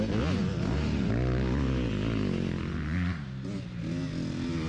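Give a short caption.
Dirt bike engines revving up and down as riders pass one after another on a trail.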